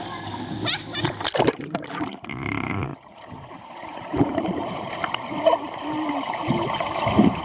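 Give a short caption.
Swimming-pool water splashing at the surface.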